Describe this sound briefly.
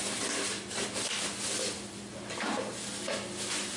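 Hard plastic ceiling-fan parts being handled, knocked together and set down, with rustling.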